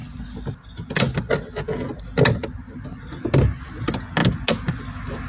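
Sharp plastic clicks and knocks, six or so spaced irregularly, as the Honda CR-V's glove box stop is snapped back into place and the glove box is handled and pushed up into the dash.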